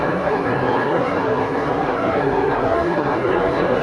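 Steady engine and road noise heard inside a coach travelling at speed on a motorway.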